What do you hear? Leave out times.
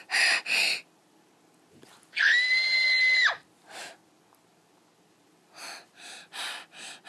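A child panting in quick, heavy breaths close to the microphone, in two runs of short puffs.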